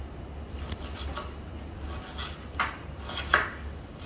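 Kitchen knife chopping red onion on a plastic chopping board: a handful of soft, irregular knife strokes against the board, over a low steady hum.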